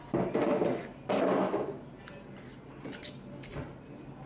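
A person slurping spicy instant noodles off a fork, two loud slurps in quick succession, then a few light clicks near the end.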